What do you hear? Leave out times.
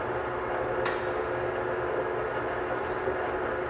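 EMCO Maier Maximat V13 13" x 40" geared-head lathe running under power with its 3-horsepower motor: a steady hum with a constant whine from the headstock gearing. A few faint clicks come through now and then.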